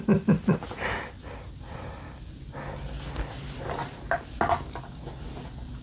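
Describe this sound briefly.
A man laughing.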